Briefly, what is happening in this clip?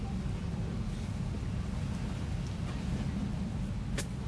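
A steady rushing background noise, heaviest in the low end.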